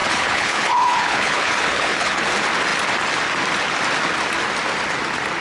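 Large indoor crowd applauding steadily, with one short whistle about a second in.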